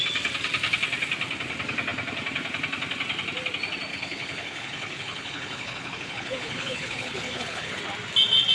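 Road traffic with vehicle horns beeping: one short beep at the start and a quick burst of several beeps near the end, over steady engine and street noise.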